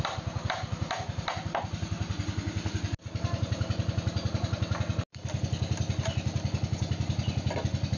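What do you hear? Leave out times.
Hammer driving an iron chisel into a bamboo pole to cut the holes for a bamboo ladder.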